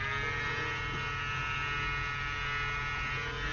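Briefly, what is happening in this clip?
Battery-powered Dremel Micro rotary tool with an abrasive wheel running against a bare diecast metal toy-car body, a steady buzzing hum.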